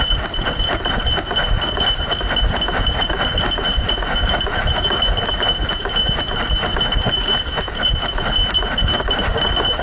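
Dogs running in harness, heard from a camera on one dog's back: quick rhythmic footfalls and the knocking and jostling of the harness and camera, over a steady high-pitched tone.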